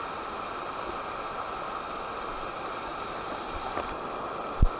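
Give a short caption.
Steady rush of a shallow mountain river running over rocks.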